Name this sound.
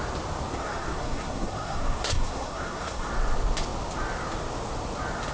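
crow-family bird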